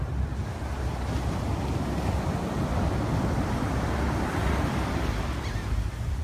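Ocean surf breaking and washing up the beach, a steady rushing wash that swells and fades again about two-thirds of the way through.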